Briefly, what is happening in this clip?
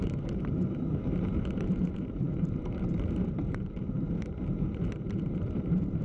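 Bicycle riding over snow-covered lake ice: the wide knobby tyre rumbling over packed snow.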